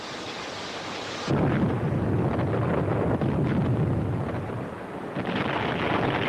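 Rock blasting: a hiss, then a sudden explosion about one and a half seconds in that runs on as a long rumble, with a second blast about five and a half seconds in.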